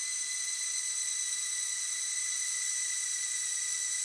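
Flying fidget spinner's tiny electric motor and three-blade rotor whirring as it hovers, a steady high-pitched whine that starts abruptly.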